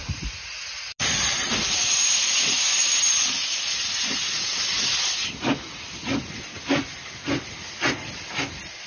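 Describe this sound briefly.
Furness Railway No. 20, an 1863 steam locomotive, pulling away: long loud hissing of steam from its open cylinder drain cocks.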